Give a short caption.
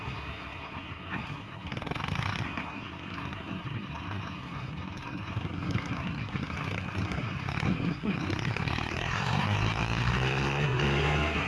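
Farm tractor's diesel engine running under load as it pulls a disc harrow over ploughed soil.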